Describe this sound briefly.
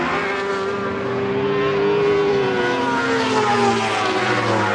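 Several racing superbikes at full race pace, their high-revving engines overlapping and rising and falling in pitch as the riders change gear and brake into and accelerate out of corners.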